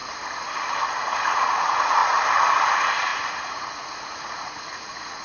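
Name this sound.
sea waves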